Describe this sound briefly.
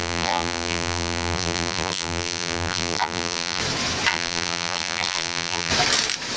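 Scattered metal clinks and taps: small bolts being taken off an engine block's valley cover and dropped into a steel magnetic parts tray.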